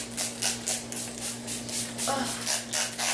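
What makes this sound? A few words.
spray bottle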